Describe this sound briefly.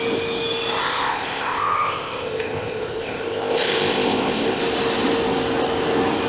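Osaka subway 21 series train standing at the platform with a steady hum from its equipment.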